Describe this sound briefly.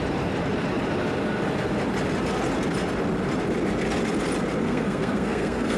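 Trams rolling through a street crossing close by, their steel wheels rumbling and clacking over the rail joints and switches, with a faint wheel squeal early on.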